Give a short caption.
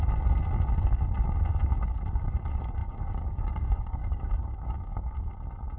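Vacuum pump running steadily with a low rumble and a steady whine, pulling the chamber down far enough that the water in the beaker boils at room temperature.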